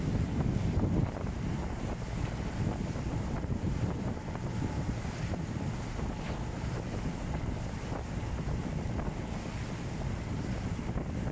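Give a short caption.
Wind buffeting the microphone over rushing, splashing water, a steady loud noise heaviest in the low end.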